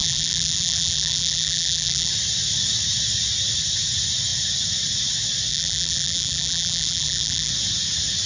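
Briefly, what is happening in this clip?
Insects droning in one steady, unbroken high-pitched chorus, with a low steady rumble underneath.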